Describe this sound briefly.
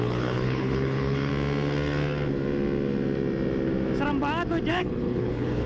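Motor scooter engine and exhaust heard from the rider's seat, running at road speed.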